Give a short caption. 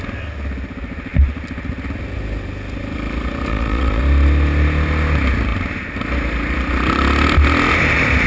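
Suzuki DR-Z single-cylinder four-stroke motorcycle engine under way, the engine note rising in steps as it accelerates.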